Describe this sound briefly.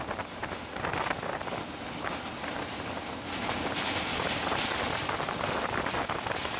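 A 4x4 driving a gravel trail: tyres crunching over loose gravel with scattered pings and clicks of stones, under the vehicle's running noise and wind buffeting the microphone.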